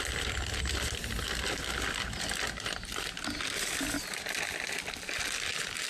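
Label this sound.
plastic bag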